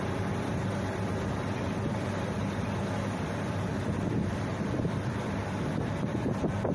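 Pushback of an Airbus A330 by an aircraft tow tractor: a steady engine hum over a constant noisy rush, with a short louder knock near the end.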